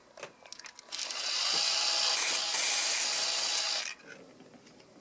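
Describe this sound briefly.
Aerosol spray can spraying paint onto plaster casts in two bursts.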